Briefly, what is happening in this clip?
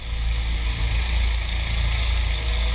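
Go-kart heard from a camera mounted on the kart while lapping.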